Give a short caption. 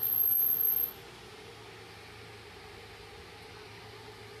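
Steady outdoor background noise with a low hum.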